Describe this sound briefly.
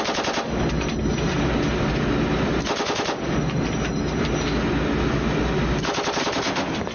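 Pedestal-mounted belt-fed machine gun firing long bursts of rapid shots.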